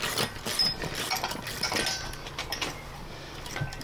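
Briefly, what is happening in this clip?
Ratchet wrench with a 17 mm socket clicking, along with metal tools clinking, as the top mount nut is run down onto a coilover strut.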